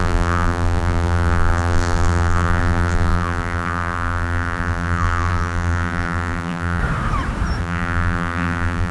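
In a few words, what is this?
birds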